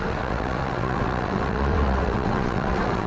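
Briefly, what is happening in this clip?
Cabin sound of a moving Isuzu city bus: steady engine and road noise.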